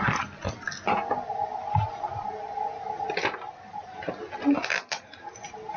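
Knocks, clatter and rustling as a wooden picture frame is set down and paper chart packets are handled. Under it, a faint steady tone from about a second in to past the middle.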